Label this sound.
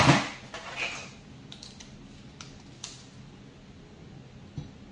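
drill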